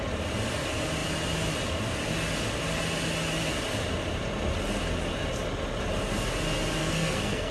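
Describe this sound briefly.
Distant chainsaw running in on-and-off stretches at a tree's base, over a steady low background rumble.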